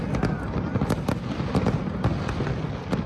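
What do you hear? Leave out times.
Aerial fireworks display.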